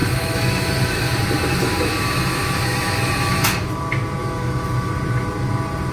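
Old wood-chip boiler installation running: a steady motor and feed-drive hum with several steady tones in it, and one sharp click about three and a half seconds in.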